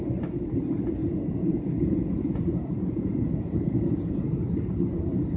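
Steady cabin noise inside a Boeing 737 airliner in flight: an even, low rush of jet engines and airflow past the fuselage.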